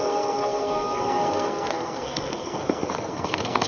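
Galloping horse's hooves pounding on dry dirt, faint at first and growing louder and sharper near the end as the horse comes close.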